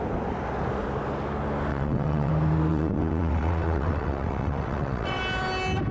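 TEP70BS diesel locomotive approaching with a steady rumble; a low horn note sounds for about three seconds, then a short, high whistle blast about five and a half seconds in.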